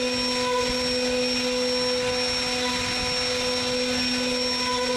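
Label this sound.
CNC router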